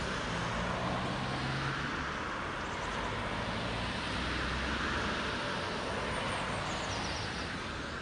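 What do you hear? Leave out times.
City street traffic: motor vehicles passing, a steady mix of engine hum and tyre noise.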